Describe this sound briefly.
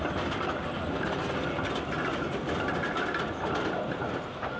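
A2-class tram running past close by: steady rumble of steel wheels on rails, with a run of sharp clacks as it crosses the junction's points and rail joints.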